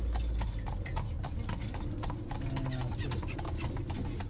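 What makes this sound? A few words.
horse hooves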